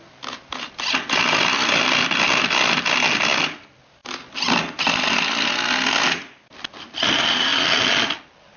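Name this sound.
power drill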